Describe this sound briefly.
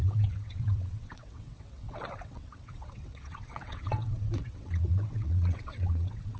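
Hands sloshing and splashing in shallow muddy water while grabbing for fish, in small irregular splashes.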